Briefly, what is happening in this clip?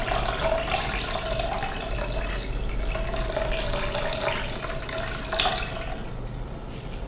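Whey running from a cloth bag of strained yogurt into a glass jug.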